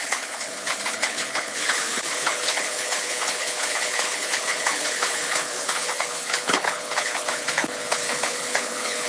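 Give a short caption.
Electric twin-spindle drilling machine running with a steady whine as its bits bore into a wooden cable-reel flange, with frequent clicks and knocks of wood.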